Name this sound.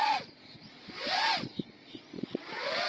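drone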